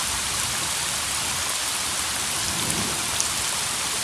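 Torrential thunderstorm rain pouring down steadily, with muddy runoff water rushing across a gravel driveway and scattered clicks of raindrops striking the microphone.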